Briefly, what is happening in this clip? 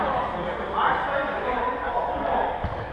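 Indoor football being played in a sports hall: players' voices calling out on and off, with the ball thudding as it is kicked and bounces on the hall floor. The sounds echo in the hall.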